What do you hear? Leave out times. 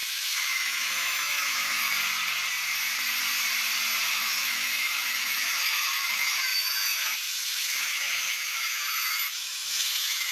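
Angle grinder disc cutting through a steel knife blank: a steady, high-pitched grinding of the disc on metal.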